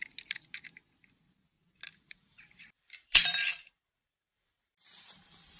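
Light rustling and small plastic clicks of a doll being handled in grass, then one sharp clink and clatter with a brief ring: small plastic dolls landing in a ceramic bowl.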